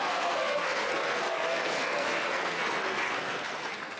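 A crowd applauding, the clapping dense at first and dying down toward the end.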